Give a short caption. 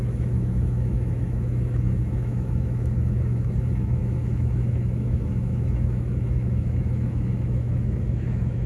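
Steady low hum with a rumble beneath it, unchanging throughout.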